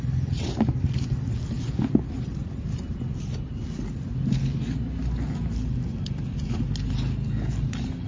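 A steady low rumble, like a motor or distant traffic, runs under scattered light clicks and scrapes, the loudest near the start.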